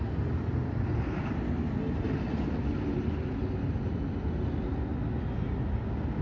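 Ashok Leyland double-decker bus driving past close with its engine running, over steady road traffic noise. The sound cuts off abruptly at the end.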